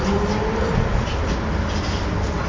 berlin, kottbusser damm: imbiss - the city, the country & me: fried chicken takeaway
people talking at fried chicken takeaway
the city, the country & me: may 9, 2008